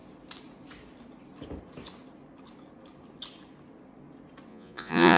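Chewing and biting into spicy chicken wings: soft, scattered wet mouth clicks and smacks. Near the end comes a loud, short vocal exclamation.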